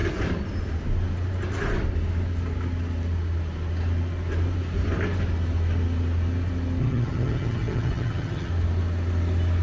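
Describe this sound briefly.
Hyundai R290LC-9 crawler excavator's diesel engine running steadily with a deep hum while it handles demolition rubble.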